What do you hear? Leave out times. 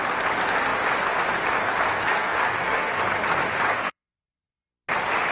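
Audience applauding steadily.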